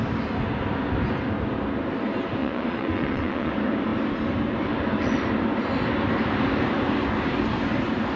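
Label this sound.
jet engine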